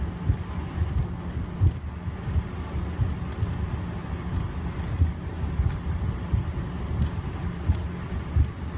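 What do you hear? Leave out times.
Airliner cabin noise while taxiing on the ground: a steady low rumble from the engines and rolling wheels, choppy with small irregular jolts.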